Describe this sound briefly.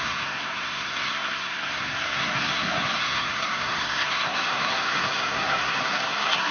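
John Deere 6R 215 tractor's six-cylinder diesel engine running under load while pulling a Kverneland five-furrow plough through stubble, growing steadily louder as the tractor approaches.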